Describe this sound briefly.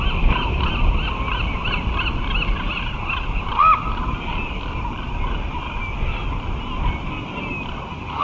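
Birds calling.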